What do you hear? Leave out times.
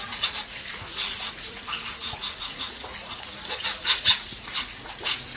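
A caged parrot giving short, sharp squawks.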